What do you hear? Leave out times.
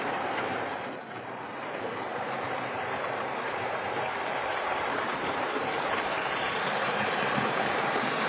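Model train rolling along its track: a few light clicks.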